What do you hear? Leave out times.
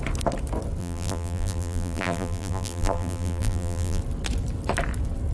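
Small hard painted clay miniatures being picked up and set down on a tabletop: scattered light clicks and knocks.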